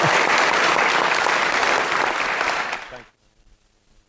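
Audience applauding, with a man's brief "thank you" and laughter at the start. The applause fades and then cuts off abruptly a little after three seconds in.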